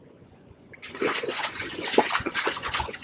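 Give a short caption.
A hooked barbel splashing and thrashing at the water's surface, in irregular bursts.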